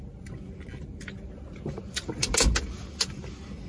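Drinking from a plastic water bottle and handling it: a series of sharp clicks and crinkles of the thin plastic, loudest about two and a half seconds in.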